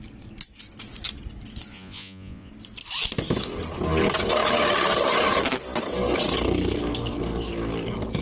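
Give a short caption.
Small clicks and rattles of Beyblade tops being readied by hand.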